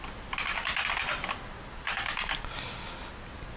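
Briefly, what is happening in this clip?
Typing on a computer keyboard: short runs of rapid key clicks in about four bursts, separated by pauses.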